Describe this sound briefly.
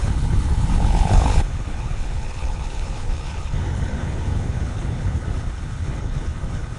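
Motorcycles on the move: a steady low rumble of engines and road noise.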